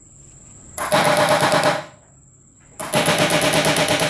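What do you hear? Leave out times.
Scattered light metallic clicks of a thin tool picking inside an angle grinder's motor housing around its field coils.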